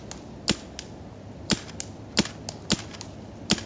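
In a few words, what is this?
paintball gun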